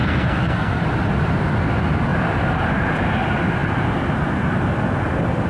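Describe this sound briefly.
Airbus A320 jet engines at takeoff power: a steady roar through the takeoff roll and liftoff that slowly fades.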